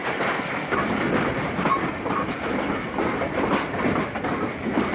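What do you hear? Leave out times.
A passenger coach running along the track, heard from its open doorway: a steady rumble of wheels on rail with an irregular clickety-clack as the wheels cross rail joints and points.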